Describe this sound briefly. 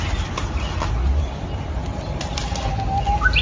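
A peacock's fanned train rustling and rattling in display, in scattered dry flurries.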